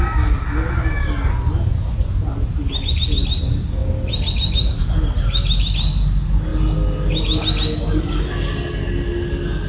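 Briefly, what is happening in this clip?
Farmyard birds.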